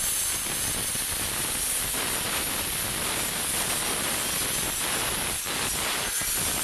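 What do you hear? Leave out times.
Handheld angle grinder working a stone elephant statue.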